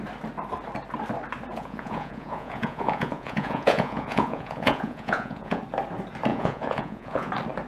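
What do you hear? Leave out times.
Basset Artésien Normand dogs gnawing and crunching raw meaty bones.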